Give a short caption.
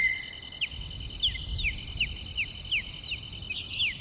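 Nature ambience of insects and birds.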